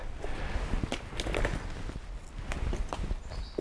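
Footsteps of boots scuffing and crunching on wet leaf litter and twigs as a man clambers up a steep, rubble-strewn woodland bank: a string of irregular short crackles and clicks.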